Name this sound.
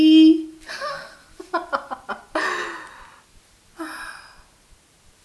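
woman laughing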